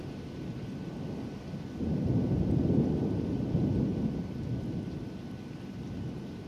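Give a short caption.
Thunder rumbling in two long rolls.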